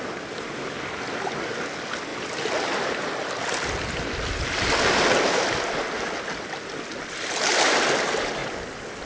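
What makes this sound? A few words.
ocean waves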